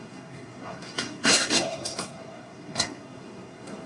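Metal kitchenware clinking: a quick cluster of knocks and clinks about a second in, one ringing briefly, then a single clink about three seconds in.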